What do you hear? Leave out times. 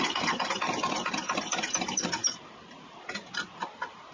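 Fuel tank of a vintage Coleman 425C two-burner camp stove being hand-pumped to pressurise it.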